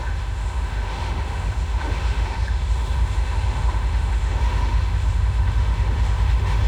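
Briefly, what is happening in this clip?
Horn of a Norfolk Southern freight train led by an EMD SD70ACe, sounding for a grade crossing.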